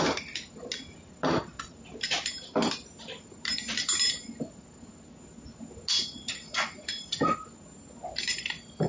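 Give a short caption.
Pizza cutter clicking and tapping against a hard tabletop as it cuts rolled noodle dough into strips.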